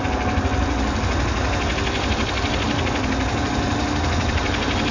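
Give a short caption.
Benchtop spindle sander running with an oak block held to its sanding drum.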